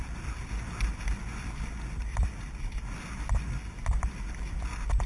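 Wind rushing over the microphone of a camera on a galloping horse, with a few sharp thumps of hooves. The loudest comes about four seconds in, as the horse reaches a log fence.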